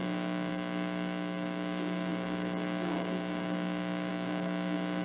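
Steady electrical mains hum: a low, unchanging tone with many evenly spaced higher tones stacked above it.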